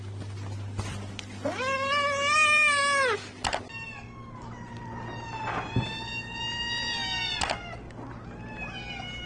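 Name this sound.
kitten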